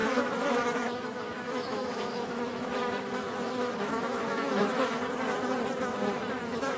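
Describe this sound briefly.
Flies buzzing continuously, a droning hum that wavers in pitch and swells and fades in loudness.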